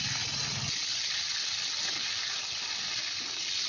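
Blanched mushrooms sizzling steadily in hot oil in an iron kadhai as they are stirred and lifted out with a metal slotted spoon. The sizzle is strong because water from the blanching has got into the oil. A low hum underneath stops about a second in.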